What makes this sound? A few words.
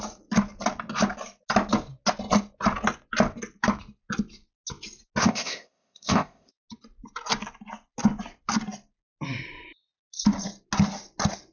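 trowel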